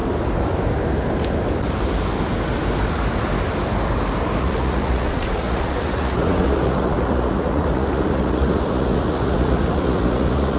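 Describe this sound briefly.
Rushing mountain stream: a steady, loud rush of flowing water.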